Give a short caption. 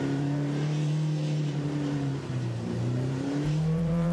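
Polaris RZR Pro R's 2.0-litre inline four-cylinder engine running under throttle on a steep snowy climb.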